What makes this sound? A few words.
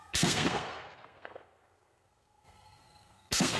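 rifle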